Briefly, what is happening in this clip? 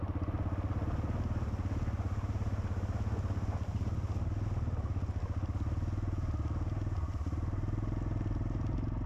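Adventure motorcycle engine running at low speed, its note shifting a few times with the throttle, over the crunch of tyres rolling on stones and gravel.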